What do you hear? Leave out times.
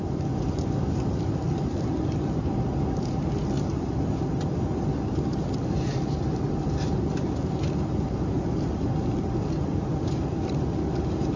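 Steady roar of a Boeing 767-300's cabin in cruise, engine and airflow noise.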